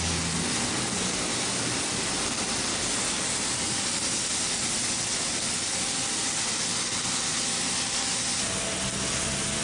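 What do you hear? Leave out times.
Apple slices sizzling in melted, caramelising sugar in a frying pan, a steady hiss throughout.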